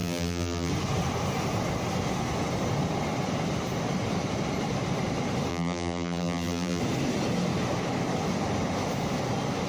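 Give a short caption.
Freight train, likely the empty cement train, running across a steel railway bridge.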